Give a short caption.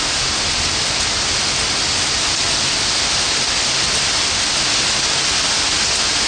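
Steady rain hissing in a thunderstorm.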